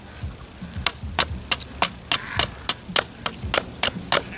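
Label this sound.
knife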